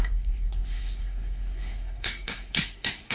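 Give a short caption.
Game pieces clicking on a wooden board game: a single sharp click.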